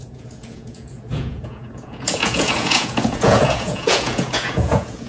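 Handbag strap and its metal hardware being handled and adjusted: a run of small clicks, clinks and rustles starting about two seconds in, with one sharp knock near the middle.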